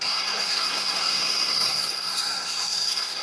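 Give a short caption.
A hollow-chisel mortiser plunging into hardwood, with sharp knocks as the chisel bites.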